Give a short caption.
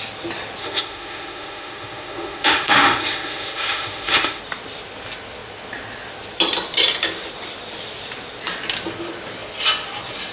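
Irregular metallic clinks and taps of a steel hand tool working on a jointer's cutterhead and knives, as the knives are adjusted.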